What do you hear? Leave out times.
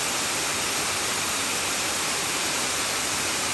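Heavy downpour on a tin roof, steady and unbroken.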